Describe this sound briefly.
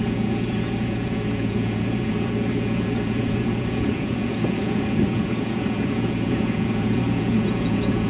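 Narrowboat engine running steadily.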